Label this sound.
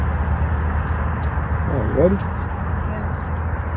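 outdoor ambience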